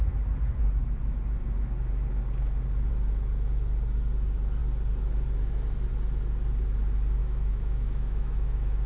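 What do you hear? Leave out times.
Steady low rumble of a car driving along a city avenue: engine and road noise.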